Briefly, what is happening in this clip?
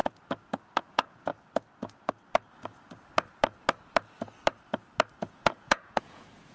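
A large knife cutting raw meat on a wooden board with light, scattered taps.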